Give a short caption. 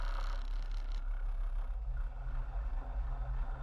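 Sport-fishing boat's engines running steadily, a constant low drone.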